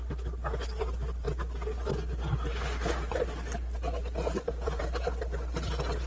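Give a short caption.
Hands handling a cardboard box and jute twine: faint scratching and rustling of cardboard and string, with a few soft taps.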